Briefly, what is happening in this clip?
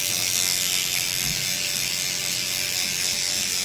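Electric derma pen (motorized microneedling pen) buzzing as its needle cartridge runs against the skin of the face.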